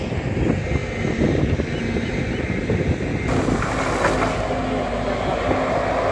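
Wind noise on the microphone, then, from about three seconds in, a JCB tracked excavator's diesel engine running steadily while it digs and swings its bucket.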